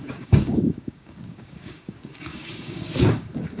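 Cardboard boxes being handled: a thump about half a second in and another a little after three seconds, with faint scraping and rustling of cardboard between them.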